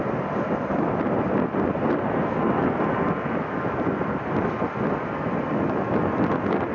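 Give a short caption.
Boeing 777-300ER's GE90 jet engines running at taxi power: a steady rumble with a faint, steady high whine.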